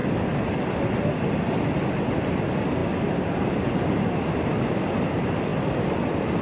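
Waterfall rushing steadily, a constant wash of falling water.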